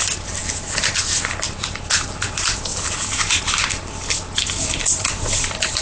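A sheet of paper being folded and creased by hand, with the corners pressed down to a point: irregular rustling and sharp paper crackles as fingers press the folds flat.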